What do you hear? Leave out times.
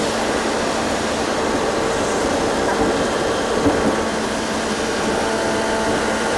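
Steady cabin noise inside a bus at highway speed: the engine's even drone mixed with a constant rush of wind and tyres on the road.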